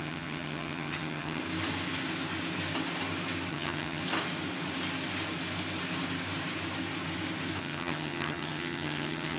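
Onion-and-capsicum sauce sizzling in a steel wok on a gas flame while a perforated metal spatula stirs it, scraping the pan with a few light clicks.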